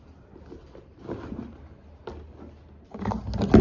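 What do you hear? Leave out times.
A plastic food container being handled on a kitchen countertop: scattered knocks and clicks.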